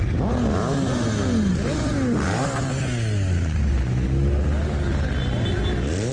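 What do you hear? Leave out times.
A procession of motorcycles riding past, engines running and revving.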